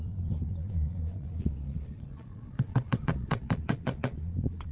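A small hammer tapping quickly on a wooden chair-seat frame, tacking upholstery cloth down: a run of about ten light blows in about a second and a half, a little past halfway, then two fainter taps.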